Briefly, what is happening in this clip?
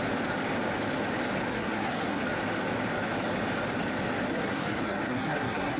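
British Rail Class 47 diesel-electric locomotive's Sulzer V12 diesel engine idling steadily while the locomotive stands.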